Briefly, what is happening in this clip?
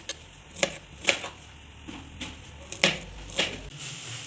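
Kitchen knife slicing strawberries on a plastic cutting board: a series of sharp, irregular taps as the blade goes through the fruit and strikes the board.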